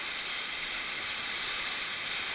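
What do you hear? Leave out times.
Steady rushing of whitewater from a river standing wave, heard close up from a camera on the surfboard.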